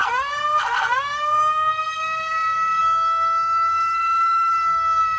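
Police siren: two quick rising whoops, then one long steady tone.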